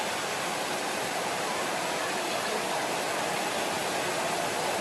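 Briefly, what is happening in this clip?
Steady rush of running water from a park pond's fountain.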